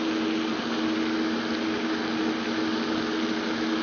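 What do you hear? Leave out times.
A steady mechanical hum with a few constant low tones over an even hiss.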